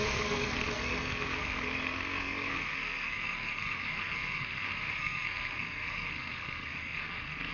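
Off-road motorbike engine running steadily at speed on a gravel track, with loud wind rush over the microphone.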